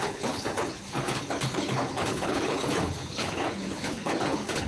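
A quick, irregular run of light clicks and taps. Near the end a low, steady engine rumble sets in.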